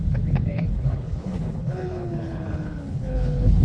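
Steady low rumble of a tour boat's engine under way, mixed with wind buffeting the microphone, which swells near the end. A few light handling clicks come in the first second.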